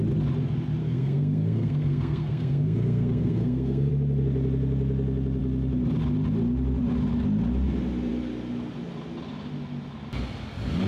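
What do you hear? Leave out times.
Nissan R35 GT-R engine revving on a chassis dyno.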